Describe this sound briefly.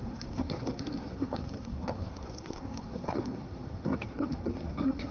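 Close-up chewing of a mouthful of wet chalk: a steady run of small, irregular crunches and crackles.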